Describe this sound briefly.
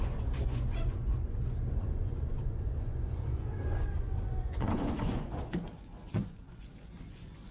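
A 1980s Soviet-era tram running along its track with a steady low rumble, heard from the driver's cab.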